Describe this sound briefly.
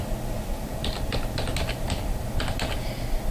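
Computer keyboard typing.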